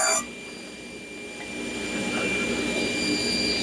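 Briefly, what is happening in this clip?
Table saw running with a steady whine.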